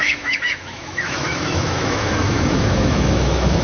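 Three short sharp noises about half a second in. Then a lifted 4x4 pickup drives out of a deep ford close by, with water rushing and spraying off its tyres and its engine growing louder from about two seconds in.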